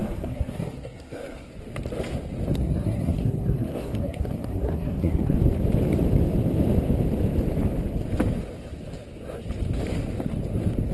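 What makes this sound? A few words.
mountain bike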